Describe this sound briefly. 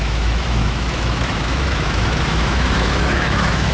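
Jammed road traffic: heavy truck engines idling with a steady low rumble, motorbikes running close by, and several brief rushes of noise in between.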